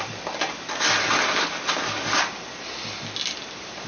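Handling noises: a few short rustles and scrapes as a small metal tin is handled over a nylon backpack, with quieter stretches between.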